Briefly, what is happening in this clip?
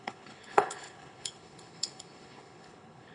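Metal belt buckle on jeans being fiddled with: a scattered series of light clicks and clinks with some rustling of the denim.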